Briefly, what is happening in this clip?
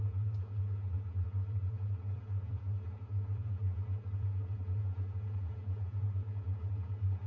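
Siemens iQ700 washing machine spinning its drum after the wash drain on a gentle Shirts cycle.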